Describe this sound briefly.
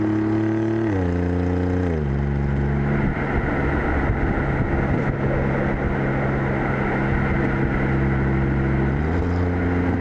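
Alfa Romeo Giulia Quadrifoglio's twin-turbo V6 exhaust at a steady motorway cruise, heard from the rear of the car over wind and road noise.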